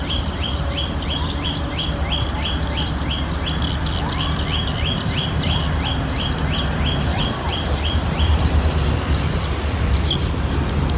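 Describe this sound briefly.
Distant diesel freight locomotive running with a low steady drone as it approaches.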